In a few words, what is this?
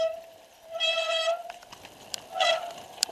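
bicycle brake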